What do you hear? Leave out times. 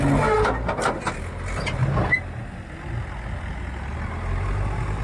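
Tata backhoe loader's diesel engine working hard under load as it pushes a trolley stuck in mud.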